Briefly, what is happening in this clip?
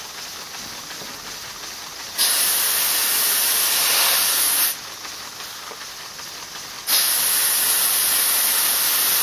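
LEGO pneumatic V8 engine running on compressed air.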